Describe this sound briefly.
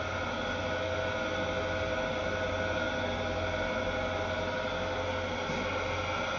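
Electric dough kneading machine running steadily as its arm works flour and water into dough in a steel bowl: a steady motor hum with several held tones that do not change.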